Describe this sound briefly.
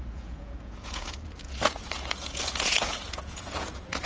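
Rustling and crinkling as hands rummage in a zippered fabric medicine bag and take out medicine, with sharp crackles.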